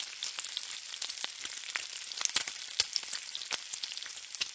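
Frying sizzle: a steady hiss with many irregular sharp crackles and pops, as of food frying in hot fat.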